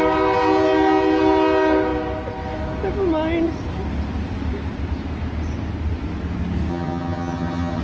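Diesel locomotive air horn sounding one long chord of several notes, cutting off about one and a half seconds in. A low rumble follows.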